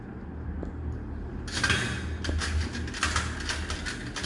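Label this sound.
surgical instruments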